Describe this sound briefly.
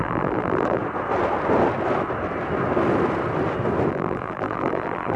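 Jet engines of a twin-engine airliner running at low power as it taxis, mixed with strong wind buffeting the microphone in gusty rumbles.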